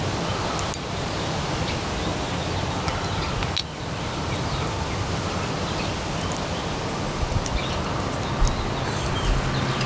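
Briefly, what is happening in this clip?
Steady outdoor background noise with a faint low hum, broken by three sharp, isolated clicks.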